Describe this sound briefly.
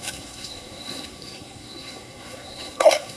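Scattered rustles, clicks and crunchy scrapes of hands working a bamboo trap on dry leaf litter.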